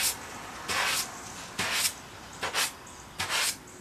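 220-grit sandpaper on a hand sanding block rubbing along the edge of a wood veneer countertop, six short strokes about a second apart, smoothing the veneer edge flush with the top.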